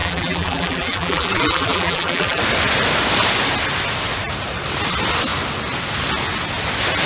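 Small waves washing up on the beach: a steady hiss that swells twice, about three seconds in and again near the end.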